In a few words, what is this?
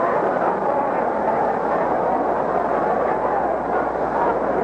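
crowd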